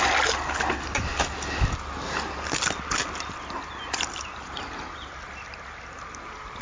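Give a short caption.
A hooked bass splashing at the surface as it is brought in at the water's edge, with water sloshing and trickling.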